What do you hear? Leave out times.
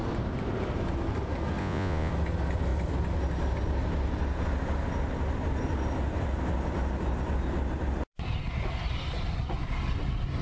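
Railway carriage running along the line, its wheels rumbling on the rails.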